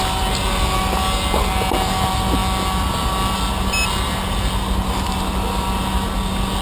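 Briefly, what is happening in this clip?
Distant steady hum of a radio-controlled model paramotor's Hacker electric motor and propeller in flight.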